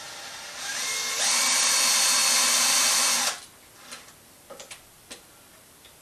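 Cordless drill with a twist bit starting up, rising to full speed after about a second, running steadily for about two more seconds and then stopping, spot-drilling hole centres in an aluminium angle bracket. A few light clicks follow.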